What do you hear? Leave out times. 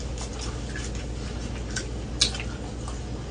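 Forks and fingers clinking and scraping on dinner plates during a meal: scattered light clicks.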